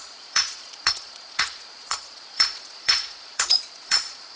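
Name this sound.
hammer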